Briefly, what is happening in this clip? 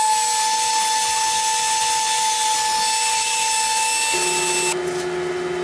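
Random orbital sander spinning up with a rising whine and running steadily on a steel axe head.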